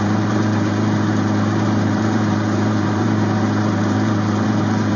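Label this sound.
lathe motor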